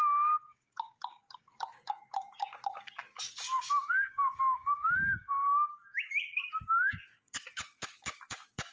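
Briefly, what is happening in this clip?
Indian ringneck parakeet whistling: a string of short whistles, many sliding upward in pitch.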